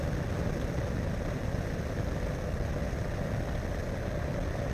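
Engine and pusher propeller of a weight-shift ultralight trike running steadily in flight, heard from close behind the propeller on the tail boom.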